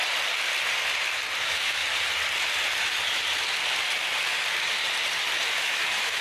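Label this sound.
model train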